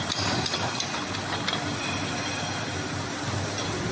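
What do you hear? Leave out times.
Automatic bottle brushing machine running: a steady mechanical hum and hiss.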